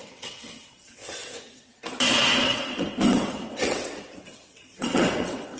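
Stainless-steel plates and bowls clinking and scraping as rice and curry are eaten by hand, in a string of separate bursts, the loudest about two seconds in.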